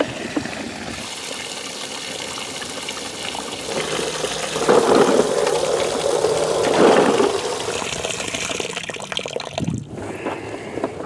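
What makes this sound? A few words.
water spray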